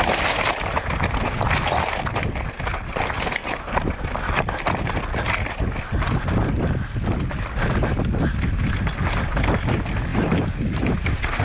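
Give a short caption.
Mountain bike riding down a loose, rocky trail: wind rushing over the microphone, with tyres crunching on gravel and many quick rattles and knocks from the bike.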